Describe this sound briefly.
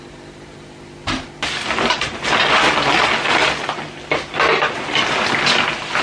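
Rummaging through a large plastic bag full of old toys: the bag rustles and crinkles and hard plastic toys clatter against each other.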